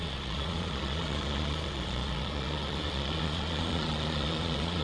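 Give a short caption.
JCB backhoe loader's diesel engine running steadily under load while it pushes dirt with its front bucket.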